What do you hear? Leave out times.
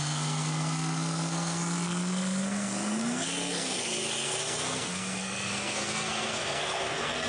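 A Duramax V8 turbodiesel race truck accelerating hard down a drag strip.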